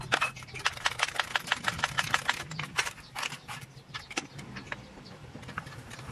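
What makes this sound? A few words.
ratchet wrench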